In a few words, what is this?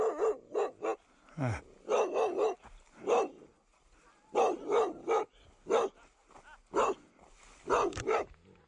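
dog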